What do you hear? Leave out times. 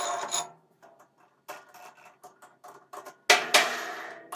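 Metal tools and lathe parts being handled at a metal-turning lathe.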